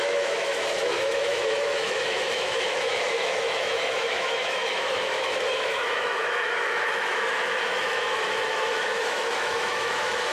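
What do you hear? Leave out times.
O-gauge three-rail model trains running past: a steady whir and clatter of metal wheels on track and geared motors.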